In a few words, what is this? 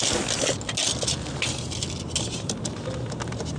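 tape measure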